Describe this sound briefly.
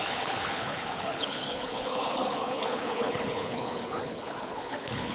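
A basketball bouncing on a gym floor during play, with players and spectators calling out over it, echoing in a large sports hall.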